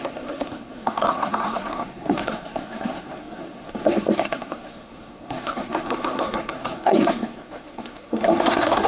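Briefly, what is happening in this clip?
Metal hand-tool work on a Delco Remy alternator as its housing bolts are put back in: scattered sharp clicks and taps.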